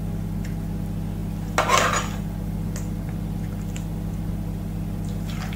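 A steel spoon scraping and clinking against a plate for about half a second, about one and a half seconds in, over a faint steady hum; otherwise near silence.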